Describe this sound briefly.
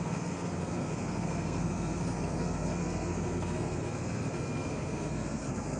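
Standing Nilgiri Mountain Railway locomotive running steadily at rest: an even low hum with a constant hiss over it.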